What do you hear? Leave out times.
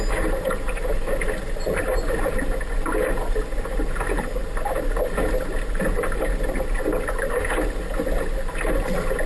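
Small inflatable motorboat under way at low speed: a steady drone of its outboard with water lapping and splashing against the hull.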